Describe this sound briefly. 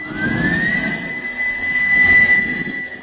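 A high mechanical whine that rises in pitch.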